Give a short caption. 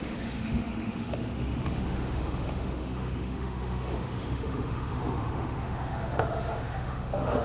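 Komatsu D39PX bulldozer's diesel engine running steadily.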